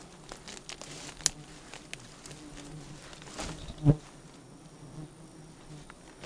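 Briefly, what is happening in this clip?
Honey bees buzzing close by, their hum swelling and fading as they fly past, over rustling and handling clicks at a wild nest.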